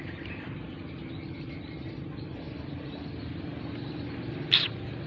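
A low, steady engine hum, rising slightly in pitch during the second half. A single sharp click comes a little before the end.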